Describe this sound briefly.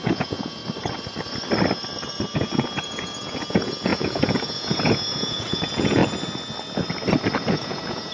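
Road and wind noise on a vehicle-mounted camera at freeway speed, broken by frequent irregular knocks and rattles, with faint steady whines underneath.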